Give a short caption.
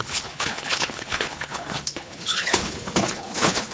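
Scuffle of a fistfight on bare ground: a rapid, irregular run of knocks, thuds, slaps and footfalls.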